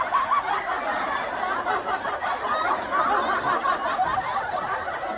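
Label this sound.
crowd laughter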